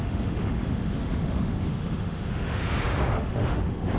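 Wind rushing and buffeting over the microphone of a moving vehicle, a steady low rumble with a louder rushing swell about three seconds in.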